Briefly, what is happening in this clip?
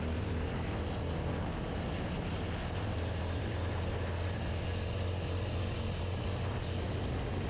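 Motorcycle engine running at a steady low pitch as the bike rides along a rough dirt road, with tyre and wind noise over it.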